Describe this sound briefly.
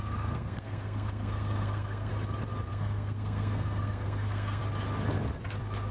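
Boat engine droning steadily as heard from inside the wheelhouse while the boat runs through a choppy sea.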